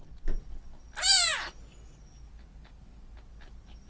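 About-two-week-old kitten mewing once, a loud high cry that rises then falls. A sharp knock comes just before it, and faint handling clicks follow.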